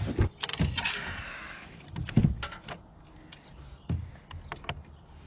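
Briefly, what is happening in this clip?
Clunks and knocks of a car battery being lifted out and a replacement set in and strapped down.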